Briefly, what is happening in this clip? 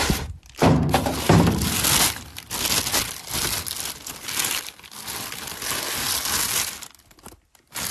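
Plastic packaging bag crinkling and rustling as a chainsaw wrapped in it is handled and pulled around inside a cardboard box.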